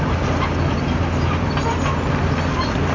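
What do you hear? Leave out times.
Heavy diesel engine of earth-moving equipment running steadily.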